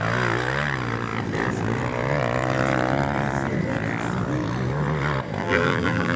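230 cc motocross bike engine revving hard on the dirt track, its pitch climbing and dropping with throttle and gear changes. A louder burst of revving comes near the end.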